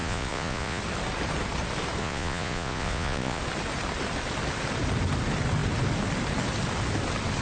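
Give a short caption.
Steady heavy rain falling on a wet street, with low rumbles swelling up now and then.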